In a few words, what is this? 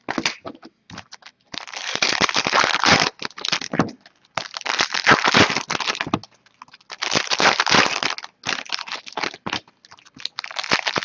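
foil wrapper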